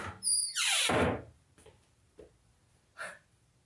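Kitchen cupboard door pulled open: a brief squeak, then a loud creak sweeping down in pitch as it swings, followed by a few faint knocks of things moved on the shelf.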